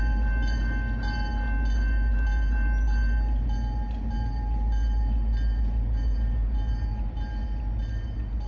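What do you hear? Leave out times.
CPKC train rolling through a level crossing, with a steady low rumble and rail clatter, while the crossing bell rings at an even beat.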